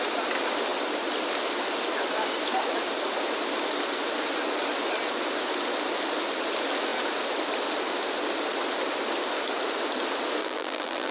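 Steady rush of a fast-flowing river running over rocks, with a couple of faint ticks.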